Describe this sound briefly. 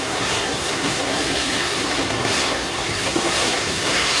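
Busy pit-garage ambience: a steady machine hum runs through nearly the whole stretch, with bursts of hissing, scattered knocks and clatter, and background voices.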